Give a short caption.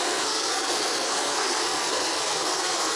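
Small cascade rushing down a narrow rock chute and splashing into a pool, a steady, even rush of water.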